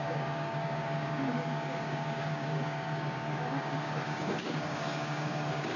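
Steady mechanical hum of kitchen machinery, holding several fixed tones. About four and five and a half seconds in, two sharp knocks as a knife chops the porcupinefish on a plastic cutting board.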